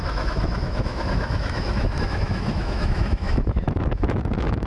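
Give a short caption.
Passenger train running at speed, heard from an open coach doorway: a steady rumble of wheels on the rails with rushing air.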